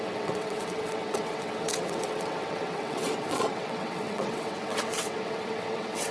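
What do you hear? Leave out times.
Soft rustles and light clicks of plastic-wrapped chocolates being set and nudged into place on a tray, about ten brief handling sounds spread out, over a steady low hum.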